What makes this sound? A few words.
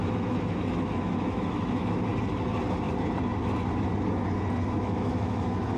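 diesel locomotive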